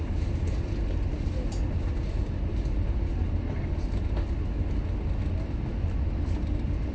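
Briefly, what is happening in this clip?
The engines of Sun Ferry's ferry 新輝叁 running with a steady low drone, heard from on board. Faint voices come through now and then.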